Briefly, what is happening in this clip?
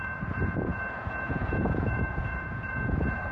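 Railroad grade-crossing warning bell ringing steadily as a train approaches, with irregular low gusts of wind buffeting the microphone.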